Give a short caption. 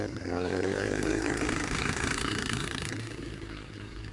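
Motorcycle engines racing on ice.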